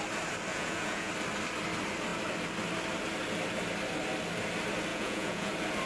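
Inorganic waste shredder (plastic crusher) running steadily with a loud, even mechanical noise.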